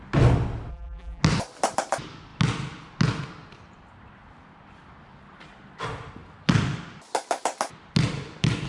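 Basketball bouncing on a concrete court: hard slaps, each with a short echo, in two groups a few seconds apart, each group including a quick run of close bounces.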